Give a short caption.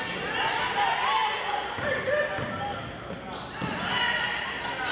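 Basketball game sounds in an echoing gym: the ball bouncing on the hardwood, sneakers squeaking, and players and spectators calling out indistinctly.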